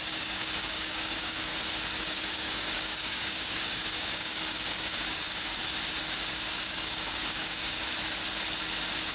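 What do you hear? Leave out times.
Small electric blower running steadily, drawing air through the freshly lit wood gasifier and pushing smoke out of its flare tube: a constant rushing hiss over a steady hum.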